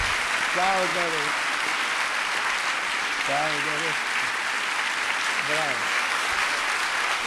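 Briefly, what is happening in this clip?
Audience applauding steadily.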